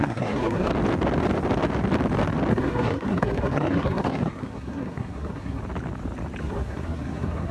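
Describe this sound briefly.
Wind buffeting the microphone over water rushing past a motorboat running at speed.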